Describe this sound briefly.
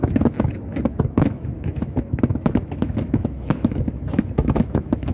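Fireworks display.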